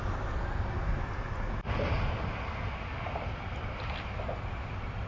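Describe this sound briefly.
Steady low rumble with a hiss over it, outdoor background noise, broken by a couple of faint clicks.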